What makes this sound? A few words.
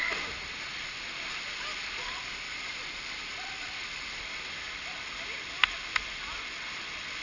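water splash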